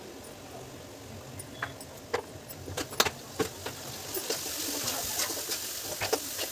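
Kitchen utensils and containers clinking and knocking as they are handled around a gas stove and a steel pan, a dozen or so sharp separate knocks. A steady hiss comes in about four and a half seconds in and carries on under the clatter.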